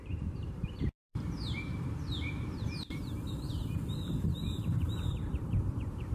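A small songbird singing: a run of quick descending whistles, then a fast trill of short repeated notes in the second half, over a steady low background rumble.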